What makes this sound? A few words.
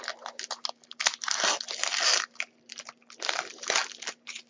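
card pack wrapper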